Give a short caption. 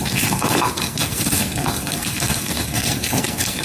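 Fish-head curry simmering in a frying pan, the thick gravy bubbling with a steady fine crackle and pop as the oil rises to the surface.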